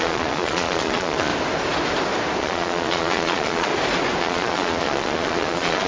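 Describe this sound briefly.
Steady rain falling, an even hiss with a few sharper drip ticks.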